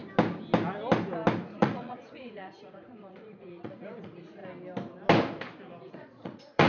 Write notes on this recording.
Auf dem Sommer-Familienfest des Naturpark Hauses an einem Schmiedestand. Der Klang des Metallhämmerns und diversen Stimmen. At the summer family fair of the nature park house inmside a blacksmith tent The sound of forging small metal plates and several voices.